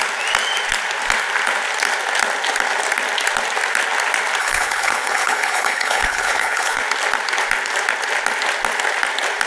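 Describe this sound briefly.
A large crowd applauding.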